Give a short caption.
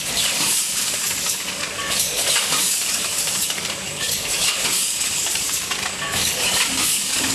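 Rotary stand-up pouch packing machine running.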